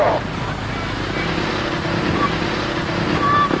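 Steady rushing background noise with a faint low hum, with no clear events.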